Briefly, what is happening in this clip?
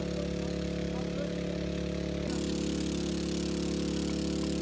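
Small engine-driven water pump running steadily, pumping floodwater out of flooded basements. Voices are faint in the background.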